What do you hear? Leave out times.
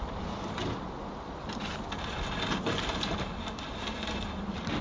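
Wooden pole knocking against a log roof frame as it is pushed up and set in place.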